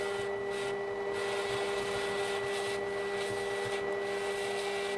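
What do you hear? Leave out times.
A steady electrical hum with a thin high whine over a faint hiss, unchanging throughout.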